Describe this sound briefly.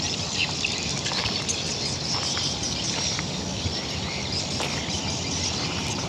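Outdoor ambience: a steady high hiss of insects, with scattered faint clicks.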